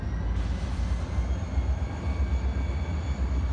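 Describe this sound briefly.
Pair of diesel helper locomotives, Illinois Central and Bessemer & Lake Erie units, passing with a deep engine rumble and a high steady whine.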